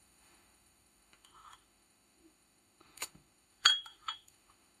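Porcelain teacup clinking against its saucer: a faint tap, a dull knock, then two sharp clinks with a brief high ring about four seconds in.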